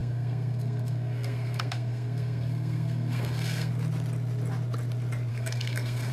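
A steady low hum under light handling clicks and taps. About one and a half seconds in comes a sharp double clink, metal forceps being set down on the work table.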